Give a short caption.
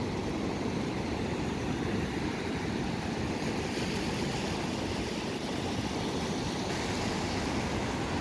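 Steady rush of small waves washing over shallow water at a river mouth on the ocean, with a low rumble of wind on the microphone.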